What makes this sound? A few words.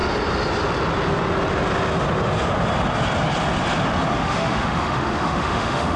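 jet airliner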